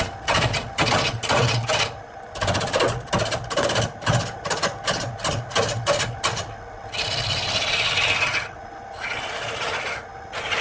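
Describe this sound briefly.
Wood-lathe turning gouge cutting into a spinning wood blank, shavings tearing off with a rasping scrape.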